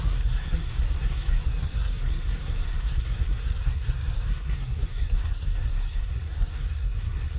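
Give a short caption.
Suzuki GS500E's air-cooled parallel-twin engine running steadily while riding along the road, with heavy wind rumble on the camera's microphone.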